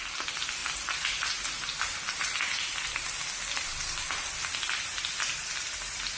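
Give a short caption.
Julienned potatoes frying in a pan with pork fat and oil, sizzling: a steady hiss full of many small crackles and pops.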